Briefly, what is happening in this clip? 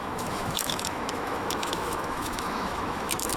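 Scattered small clicks and taps as a 7 mm socket driver turns the worm-drive hose clamp on the intake's rubber coupler, over a steady outdoor background noise.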